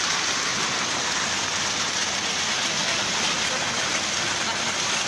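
A mudflow of liquid mud and water rushing steadily down a slope, a continuous even rushing noise.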